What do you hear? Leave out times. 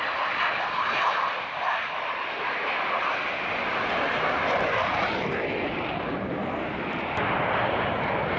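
Fighter jet flying low overhead, its engine roar continuous and loud.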